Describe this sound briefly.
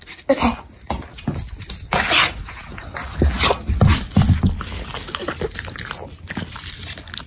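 French bulldog puppy eating from a paper plate.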